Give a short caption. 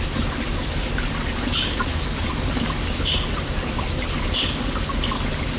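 Mountain stream flowing and trickling steadily.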